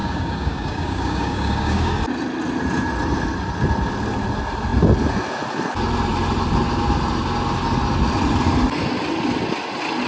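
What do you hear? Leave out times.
A heavy engine running steadily, with gusts of wind buffeting the microphone.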